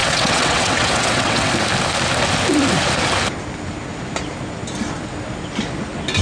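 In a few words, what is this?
frying onions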